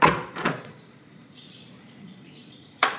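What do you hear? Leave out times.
A wooden door being handled and opened.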